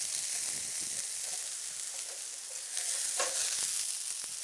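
Wild hog ham sizzling over hot charcoal on a small grill as it is turned over to braise the other side, a steady hiss from fat and juices on the coals. Two knocks, the louder a sharp crack just before the end.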